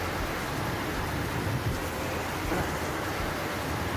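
Heavy rain falling steadily on a wet paved street.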